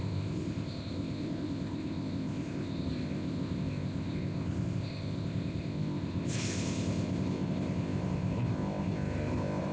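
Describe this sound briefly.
Loaded Mercedes-Benz Actros 4043 6x6 logging truck's diesel engine running steadily, growing louder as the truck approaches and draws alongside.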